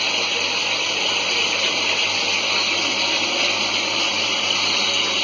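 Water circulating in a six-foot aquarium: a steady, even rushing hiss that doesn't change.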